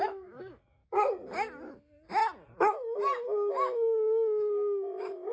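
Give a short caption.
Hound dog howling in four drawn-out bouts.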